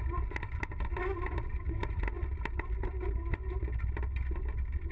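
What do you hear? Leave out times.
All-terrain wheelchair rolling down a rough gravel track: a steady low rumble with frequent knocks and rattles of the frame over stones, picked up by a camera riding on it.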